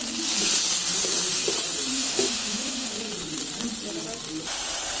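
Ground spice paste sizzling in hot oil in a metal karai (wok) while a metal spatula stirs it, as the masala is fried down.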